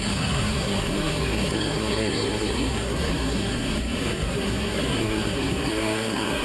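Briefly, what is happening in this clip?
Vintage motorcycle engine running under way, heard from on board, its pitch rising and falling several times, over steady wind noise.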